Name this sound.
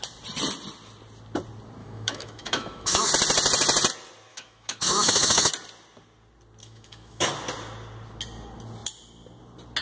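impact wrench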